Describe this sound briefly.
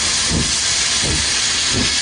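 Hunslet Austerity 0-6-0ST saddle-tank steam locomotive pulling away.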